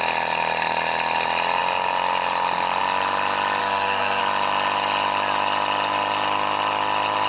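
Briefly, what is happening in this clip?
Portable fire pump engine running hard at high revs while pushing water through the hose lines.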